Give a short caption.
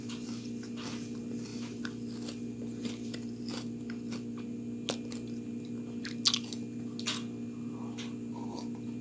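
A person biting into and chewing crisp oven-baked butter-and-sugar bread-crust sticks.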